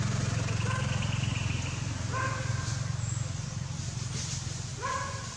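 A steady low motor hum, loudest at first and fading, with two short high whining animal calls, one about halfway through and one near the end.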